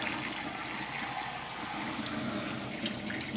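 Kitchen faucet running steadily on its spray setting into a bowl of soaked clover seeds, with the water and seeds being poured out of the bowl into a plastic sprouting tray in a steel sink. The rinse water splashes, with a few faint small ticks.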